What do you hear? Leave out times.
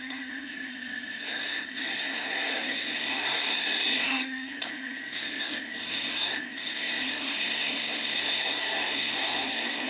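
A skew chisel cutting a spinning wooden spindle on a wood lathe, a rasping hiss over the lathe's steady hum. The chisel shapes a bead in several long passes.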